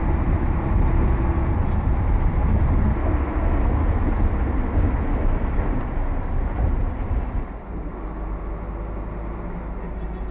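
City bus in motion heard from inside: a loud, steady engine and road rumble that starts abruptly and turns quieter about seven and a half seconds in.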